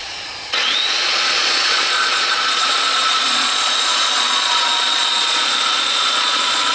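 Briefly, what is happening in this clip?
Electric angle grinder with a cutoff wheel cutting through steel square tubing and its welds, a steady high whine.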